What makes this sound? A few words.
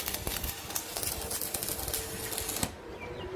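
arc welder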